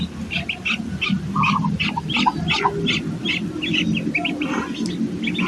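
A brood of ducklings peeping faintly, many short high peeps in quick succession.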